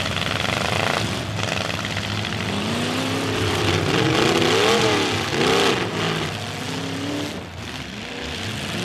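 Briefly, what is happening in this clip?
Several full-size demolition derby cars' engines running loud and revving up and down over one another as they ram, with a few sharp knocks of collisions.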